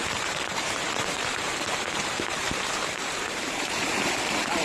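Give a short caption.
Steady rain falling, with many sharp individual drops ticking close by throughout.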